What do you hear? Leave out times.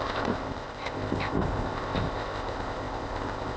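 Heavy rain drumming on a car's roof and windshield, heard from inside the cabin, with scattered sharp ticks of larger drops.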